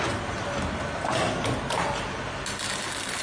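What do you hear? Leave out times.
Automatic steel wire bending and welding machine running through its cycle.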